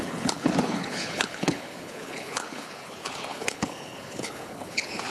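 Badminton rally: sharp cracks of rackets striking the shuttlecock and brief squeaks of court shoes on the floor, every half second to a second, over the steady murmur of the arena crowd.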